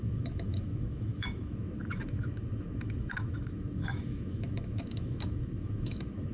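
Light clicks and taps of a metal probe against glass labware as potato pieces are lifted from a glass dish and dropped into test tubes, over a steady low hum. The sharpest tap comes about three seconds in.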